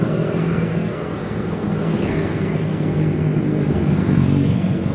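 A motor vehicle's engine running steadily close by.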